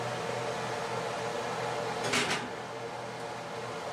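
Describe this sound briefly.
Cast-iron Dutch oven being set into an electric oven: a couple of short scrapes of metal.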